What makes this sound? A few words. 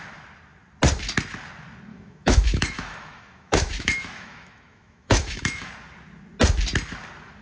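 rifle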